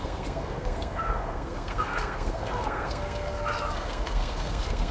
Saléchan, France - Saléchan début 2015
Mountain atmosphere, goats' bells, crows, dog barking and remote cars passing by.
1 January 2015